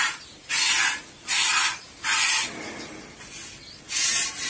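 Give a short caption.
Milk squirting into a pail as a buffalo is hand-milked.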